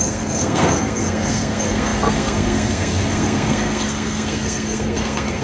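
Sawmill log debarker and its infeed conveyor running: a steady industrial drone and rumble with a constant low hum, and a sharper clatter about half a second in.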